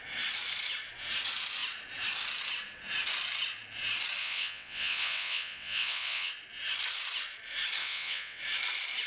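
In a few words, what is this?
motorized mace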